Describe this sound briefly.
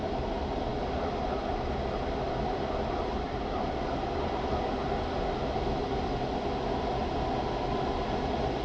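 Steady rush of air over the canopy of a Grob 103 glider in flight, heard inside the cockpit.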